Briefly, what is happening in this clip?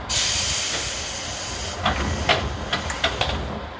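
Stationary electric commuter train venting compressed air.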